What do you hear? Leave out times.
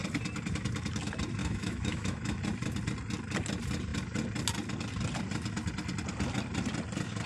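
Small outboard motor running steadily at low speed, pushing a small boat along while trolling.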